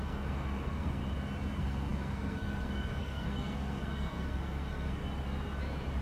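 Embraer E190's twin GE CF34 turbofan engines running at low power as the jet rolls along the runway after landing: a steady low rumble with a faint, even whine above it.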